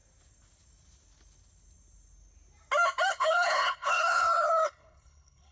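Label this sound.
rooster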